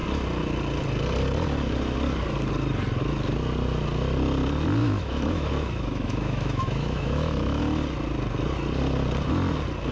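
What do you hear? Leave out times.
Enduro dirt bike engine heard from onboard, revving up and down as it shifts through the gears over a rough dirt track.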